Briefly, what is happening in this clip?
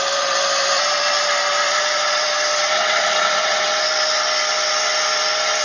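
Bandsaw running and cutting through a glued-up hardwood board of maple, cherry and walnut, trimming its ends square.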